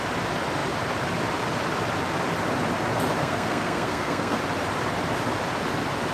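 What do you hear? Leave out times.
Steady rushing background noise with no speech.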